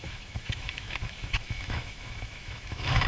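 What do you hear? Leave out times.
Wind rumbling on the microphone, with scattered clicks, knocks and rustles from hands working a spinning reel and rod.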